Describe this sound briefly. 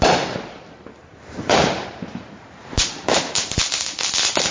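Fireworks going off.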